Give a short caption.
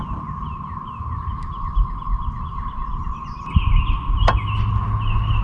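Steady droning chorus of cicadas.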